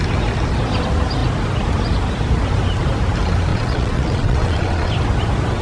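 Outdoor meadow ambience: a steady low rumble with faint, scattered high chirps of distant birds.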